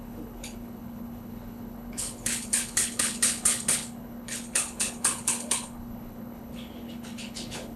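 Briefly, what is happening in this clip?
Trigger spray bottle misting water onto a bowling ball.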